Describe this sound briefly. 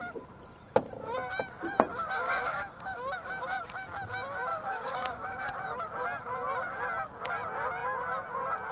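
A flock of Canada geese honking, many birds calling over one another.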